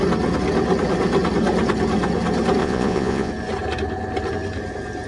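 Pillar drill boring a 12 mm hole through an aluminium motorcycle yoke: the motor runs steadily under the grating sound of the bit cutting metal. About three and a half seconds in the cutting eases and the drill runs on more quietly.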